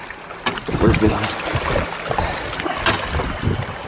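Wind rumbling on the microphone with scattered small knocks and clicks from a landing net and a freshly caught bass being handled in a boat, one sharp click about three seconds in.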